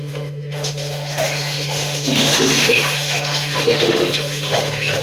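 Paper rustling as the pages of a paperback book are turned and riffled by hand, a dense, uneven rustle that starts about a second in.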